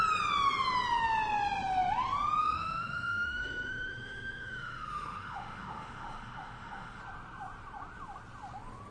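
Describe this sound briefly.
Emergency-vehicle siren in a slow wail.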